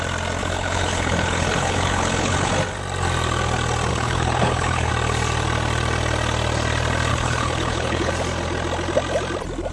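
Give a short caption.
Tractor engine idling steadily with a deep, constant hum.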